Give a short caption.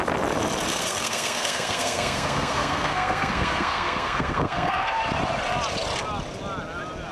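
Two Porsche twin-turbo V8s, a Cayenne Turbo and a Panamera Turbo, launching off the line under launch control and accelerating hard, pitch rising through several gear changes.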